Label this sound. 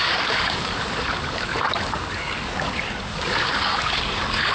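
water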